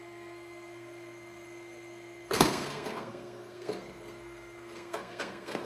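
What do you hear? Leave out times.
Rice cake popping machine (SYP8501, 85 mm round mold) humming steadily.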